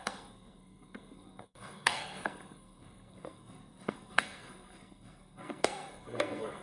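Plastic cover of a pedestal fan's motor housing being handled and pressed onto the motor so its locking tabs snap into place: a handful of sharp clicks and knocks spread over several seconds, the loudest about two seconds in.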